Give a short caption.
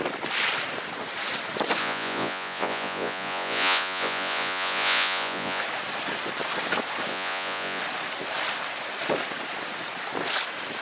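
Wind buffeting the microphone over choppy water, with waves sloshing and splashing.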